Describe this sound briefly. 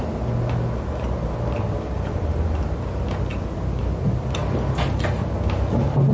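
Chopsticks clicking lightly against a rice bowl while eating: faint scattered ticks.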